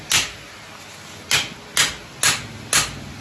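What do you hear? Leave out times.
Submersible pump motor's metal end cap being struck with a hand tool.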